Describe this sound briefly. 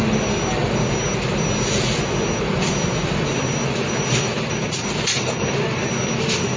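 MAZ-203 city bus heard from inside, its engine running low and steady, with two long hisses of compressed air from the bus's pneumatic system.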